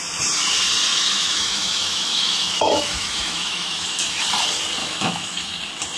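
Marinated chicken pieces sizzling as they are tipped into a hot kadai and stirred with a spatula. The spatula knocks and scrapes against the pan a few times, loudest about two and a half seconds in.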